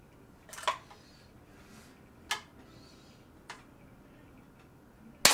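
Air Arms FTP 900 .177 PCP air rifle firing once near the end: a single sharp crack followed by a brief ringing tone. Before it, a few faint clicks.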